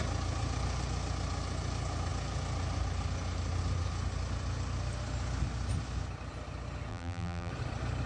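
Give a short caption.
JCB 3DX backhoe loader's four-cylinder diesel engine running steadily while the machine handles a load of hollow concrete blocks in a gripper attachment.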